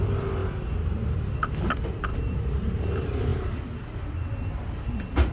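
Steady low rumble of road traffic in the open air, with a few short clicks about two seconds in and another near the end.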